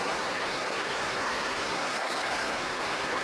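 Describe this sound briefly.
Forest river flowing over its bed, a steady rushing of water.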